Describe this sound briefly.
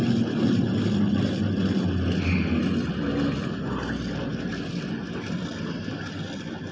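Steady rumble and low hum of an aerial tramway cabin running along its cables, heard from inside the cabin, fading gradually as the car slows toward the upper terminal.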